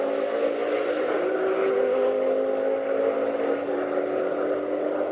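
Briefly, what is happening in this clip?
Drag-racing Honda Civic launching and accelerating hard down the quarter-mile strip. The engine climbs in pitch through each gear and drops back at each upshift.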